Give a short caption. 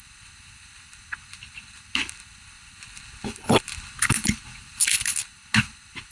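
Small clicks, snips and rustles of fly-tying tools being handled at the vise.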